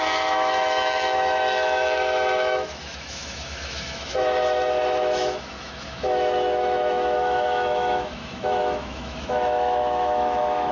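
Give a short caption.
Air horn of a passing diesel locomotive, an EMD F9A leading a passenger excursion train, sounding five blasts.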